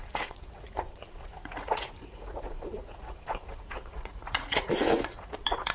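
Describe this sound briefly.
Someone eating spicy bibim noodles (thin wheat noodles mixed with glass noodles): five short loud slurps of noodles, with chewing and the light clicks of chopsticks against bowls in between.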